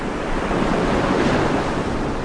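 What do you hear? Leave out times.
Ocean surf washing onto a sandy beach: a steady rush of breaking waves that swells and eases.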